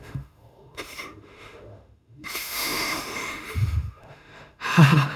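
A man's forceful breathing while flexing: a short snorting breath about a second in, a long hissing exhale through the middle, and another short breath with a little voice in it near the end.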